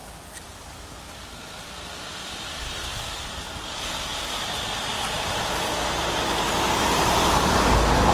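A road vehicle passing: a steady rushing and rumbling noise that swells gradually over several seconds and is loudest near the end. A few faint hoof clicks are heard at the start.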